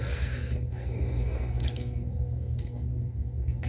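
Soft wet mouth sounds of someone licking and sucking a hard-candy lollipop, with a few small clicks, over a steady low hum.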